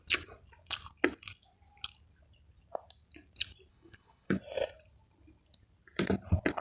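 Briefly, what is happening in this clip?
Close-miked chewing of a mouthful of rice and water spinach eaten by hand: irregular wet mouth clicks and small crunches.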